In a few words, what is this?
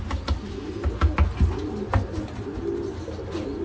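pigeon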